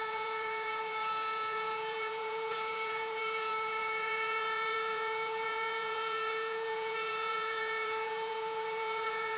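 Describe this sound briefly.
Table-mounted router running at a steady high whine while a spalted maple tabletop is turned against its pattern-following bit, trimming the edge true.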